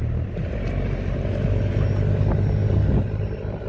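Wooden fishing trawler's diesel engine running hard under throttle: a deep, steady chugging from its exhaust stack as the boat passes close by.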